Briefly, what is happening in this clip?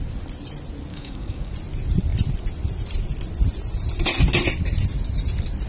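Metal dishes and cooking utensils being handled.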